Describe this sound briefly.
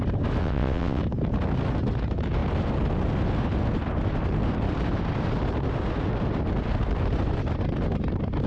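Wind rushing over the microphone of an action camera on a moving Honda motorcycle, with engine and road noise beneath, a loud, even rush.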